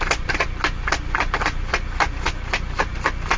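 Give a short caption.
Tarot cards being shuffled by hand.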